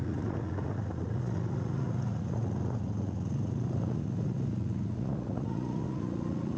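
ATV engines: one idling steadily close by, while a second ATV drives past and on up the trail, its engine note shifting and rising about five and a half seconds in.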